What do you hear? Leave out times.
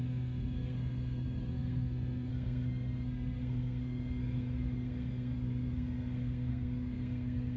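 McDonnell Douglas MD-88's rear-mounted Pratt & Whitney JT8D turbofans running at takeoff thrust, heard from the cabin: a loud roar with high whining tones.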